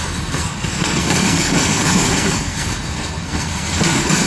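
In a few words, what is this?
freight train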